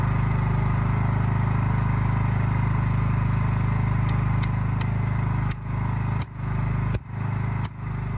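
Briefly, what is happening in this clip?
Small gas engine of a trailer-mounted hydraulic log splitter running steadily.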